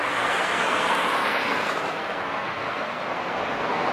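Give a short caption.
Inland cargo ship passing close by: a steady rushing noise that grows somewhat louder as it comes nearer.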